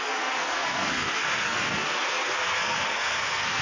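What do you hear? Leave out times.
Steady rushing noise with wind buffeting the microphone.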